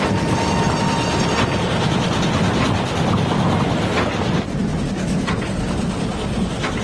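Passenger train running: a steady rumble with occasional clicks of the wheels over the rail joints, heard from an open carriage window with rushing wind.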